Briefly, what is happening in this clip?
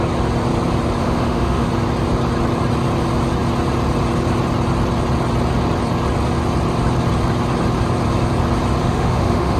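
Speedboat engine running steadily at cruising speed, a constant hum over a rushing noise of the hull moving through water.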